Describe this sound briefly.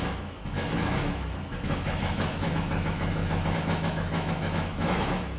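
A vintage four-cylinder land-speed race car engine that has just fired up, running loud and rough.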